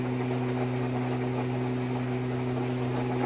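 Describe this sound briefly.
Samsung front-loading washing machine running a wash, its drum turning the clothes with a steady hum and a few faint knocks.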